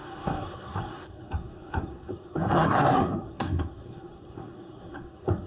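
Wooden spoon knocking and scraping against a nonstick skillet while stirring wilting spinach, in scattered taps. A louder, longer scrape comes about two and a half seconds in.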